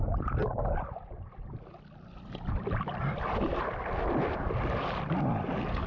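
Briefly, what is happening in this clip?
Wading through a shallow pond: water splashing and sloshing around the legs with each step.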